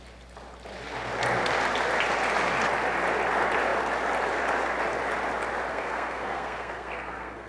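Congregation applauding: clapping starts about half a second in, holds steady, then fades away near the end.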